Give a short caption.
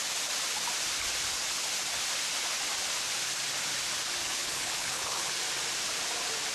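Steady, even hiss of water falling from a waterfall.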